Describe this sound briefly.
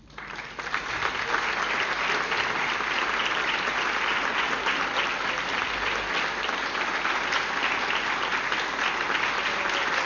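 Audience applauding steadily.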